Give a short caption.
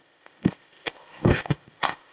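Edifier S350DB bookshelf speaker being handled and set down on a table: a few light clicks and knocks.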